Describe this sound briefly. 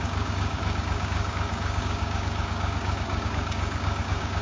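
Ursus tractor's diesel engine idling with a steady low throb.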